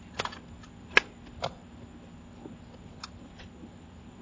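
A few scattered sharp knocks and taps, the loudest about a second in, from a wooden beam and a level being handled and set in place on top of the posts.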